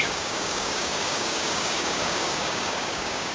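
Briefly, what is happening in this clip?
Steady, even hiss of outdoor noise.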